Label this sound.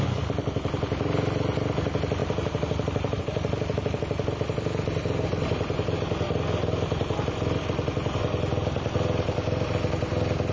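motorcycle engine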